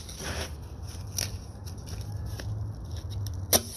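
Strike-on firecrackers burning with a steady hiss, a small pop a little over a second in and a louder sharp crack near the end.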